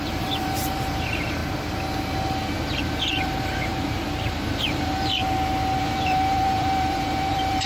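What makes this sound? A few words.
siren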